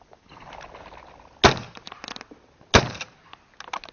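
Two shotgun shots about a second and a half apart, close and loud, after a brief rustle.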